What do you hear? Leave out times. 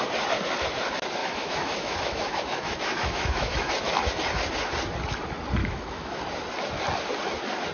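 Stones and gravel clattering and knocking in a plastic classifier sieve and on a shovel.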